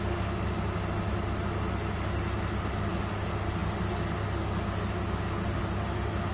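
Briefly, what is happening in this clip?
Steady low machine hum from a kitchen appliance.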